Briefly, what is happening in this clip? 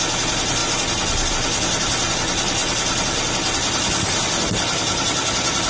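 Steady hum of a small electric motor running.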